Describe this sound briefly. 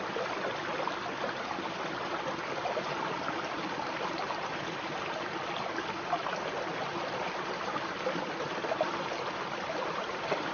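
Stream water flowing steadily.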